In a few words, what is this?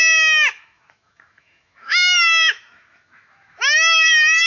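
goat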